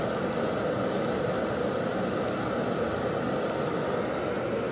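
High-pressure gas burner running at a steady, even rush under a pan of sauce.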